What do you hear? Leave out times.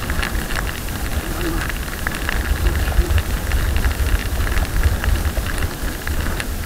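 Toboggan sliding fast downhill over packed snow, its runners hissing and crackling against the snow, with a fluctuating low rumble of wind and vibration on the microphone.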